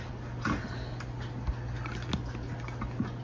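A few short, sharp knocks and clicks, the loudest just under a second in, over a low steady hum.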